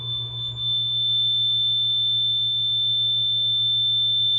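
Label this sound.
alarm panel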